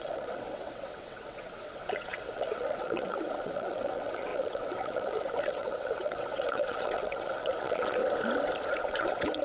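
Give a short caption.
Underwater sea ambience heard through a GoPro's waterproof housing.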